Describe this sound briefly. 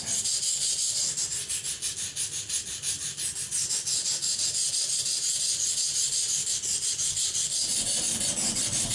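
Buck knife blade stroked rapidly back and forth on a wet 220-grit green silicon carbide waterstone.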